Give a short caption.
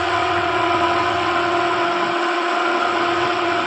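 Compact electric wire-rope hoist motor running steadily with a held whine as it lowers the lift platform.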